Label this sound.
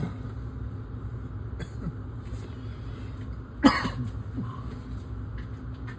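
cough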